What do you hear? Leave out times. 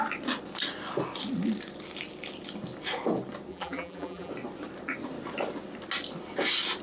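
Close-up eating sounds of a person biting into a sauced fried chicken drumstick and eating rice: bites and chewing, in short irregular bursts.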